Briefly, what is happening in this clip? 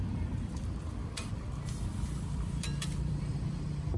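Burger-stall cooking sounds: a metal spatula scraping and tapping on a flat-top griddle where an egg-wrapped burger sizzles, and paper rustling as burgers are assembled and wrapped.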